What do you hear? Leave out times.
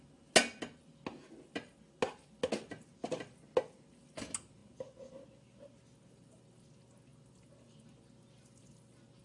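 A skillet being emptied into a baking dish, with a run of sharp knocks and scrapes as the mixture is worked out of the pan, a pause.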